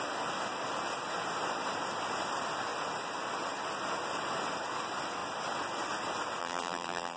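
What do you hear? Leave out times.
Heavy rain pouring down steadily, a dense, even hiss with no letup.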